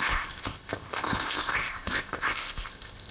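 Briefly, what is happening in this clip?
Glossy slime being stretched, squeezed and peeled out of a heart-shaped mould by hand: irregular sticky clicks, pops and tearing crackles, some much louder than others.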